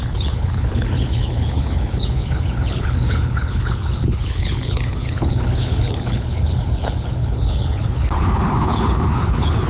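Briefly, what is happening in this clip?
Small birds chirping again and again, high and short, over a steady low rumble.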